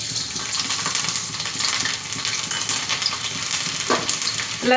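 Chopped garlic sizzling and crackling in hot oil in a kadhai. The sizzle starts suddenly as the garlic hits the oil and goes on steadily with small spatter pops.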